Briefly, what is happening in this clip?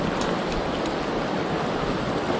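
Snowmelt creek rushing steadily over rocks, a constant even water noise with no break.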